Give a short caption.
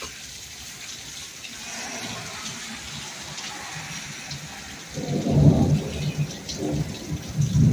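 Steady rain falling.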